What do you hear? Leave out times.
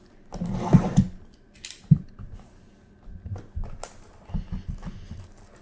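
Hands getting a small cardboard box of trading cards open and handling its stack of wrapped card packs: irregular crinkling and rustling of wrappers and cardboard, with scattered sharp taps.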